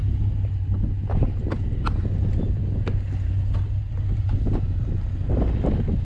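Strong wind buffeting the microphone of an action camera on a moving road bike: a steady low rumble, with scattered sharp clicks throughout.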